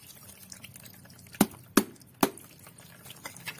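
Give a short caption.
A large knife chopping into a husked kopyor coconut's shell.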